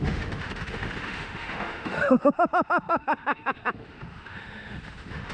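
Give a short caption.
Mountain bike rolling fast down a rocky, snowy trail.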